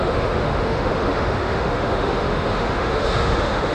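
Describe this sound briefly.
Ocean surf breaking and washing up a sandy beach, a steady rush.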